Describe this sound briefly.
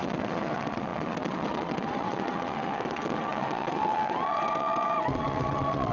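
Stadium fireworks crackling and popping in a dense, continuous stream over a loud cheering crowd.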